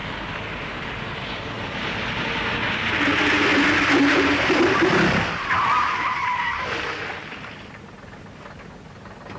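Double-decker bus driven hard through a tight turn. Its engine and tyre noise build to a loud peak around the middle, with a short tyre squeal just after, then fade as the bus pulls away.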